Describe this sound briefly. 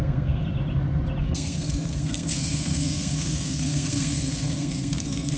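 Steady hiss and sizzle from pork on the hot grates of an open pellet smoker as it is sprayed with a basting liquid, over a low steady rumble.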